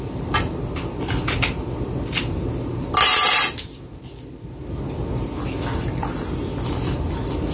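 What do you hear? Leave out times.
Hands folding and pressing a filled flour-tortilla wrap on a plate, giving soft, close crinkling and rustling.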